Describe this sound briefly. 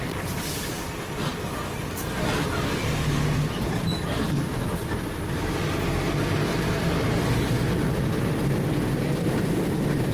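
Engine and tyre noise of a motor vehicle driving steadily along a town street, heard from inside the cab as a continuous low hum that grows gradually louder.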